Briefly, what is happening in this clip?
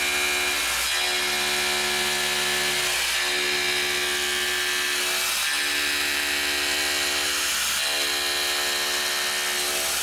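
Tormach PCNC 1100 CNC mill end-milling 6061 aluminum.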